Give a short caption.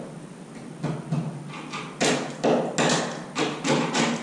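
Flat screwdriver chipping and scraping away textured ceiling at the edge of an electrical box.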